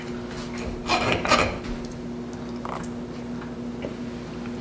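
Forks clicking and scraping on plates as cinnamon rolls are cut, with a few short clatters about a second in and one more near three seconds, over a faint steady hum.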